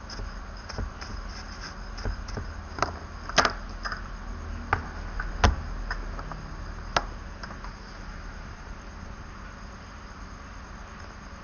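Scattered clicks and knocks from hands handling an opened laptop, the sharpest five or six coming between about two and a half and seven seconds in, over a steady high-pitched drone in the background.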